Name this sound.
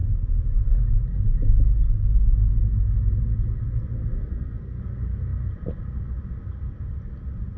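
underwater water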